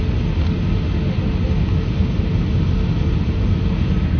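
Steady cabin noise of a jet airliner in flight: an even, low engine and airflow rumble with a constant hiss above it and a faint steady tone.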